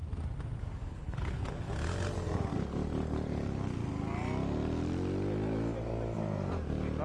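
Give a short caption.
Honda CG 160 single-cylinder motorcycle engine accelerating hard.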